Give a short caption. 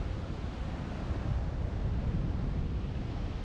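Steady air rush inside a glider cockpit with a low hum.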